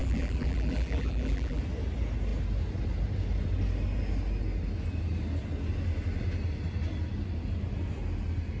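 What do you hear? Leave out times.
Intermodal freight train's double-stack container cars rolling past.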